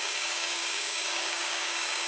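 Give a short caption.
Mill-drill machining aluminium plate with an end mill: a steady spindle and motor whine over the hiss of the cut.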